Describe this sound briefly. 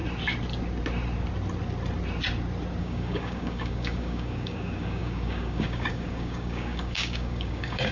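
Close-up eating sounds of a person chewing crab meat and seafood boil: scattered wet mouth clicks and lip smacks, with finger licking and handling of shells in the bowl.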